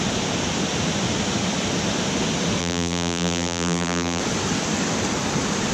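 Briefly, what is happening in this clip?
Rushing water of a small mountain stream, a steady hiss.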